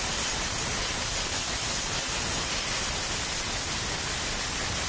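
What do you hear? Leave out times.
Electric mixer grinder's motor running with its steel jar fitted, giving a loud, steady whirring noise.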